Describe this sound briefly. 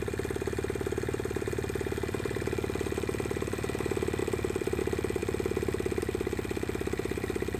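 Evinrude E15RCDE 15 hp short-shaft two-stroke outboard motor running steadily out of the water, with an even rapid firing pulse.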